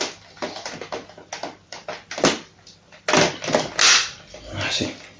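Plastic clicks and knocks from the body and dust container of a PUPPYOO WP521 handheld vacuum cleaner as it is handled and taken apart, with the motor off. The clicks are irregular, and the loudest comes about three and a half seconds in.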